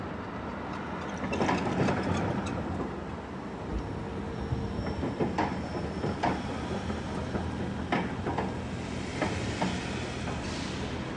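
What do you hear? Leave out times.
City street traffic heard from inside a stationary car: a steady low hum under passing-vehicle noise.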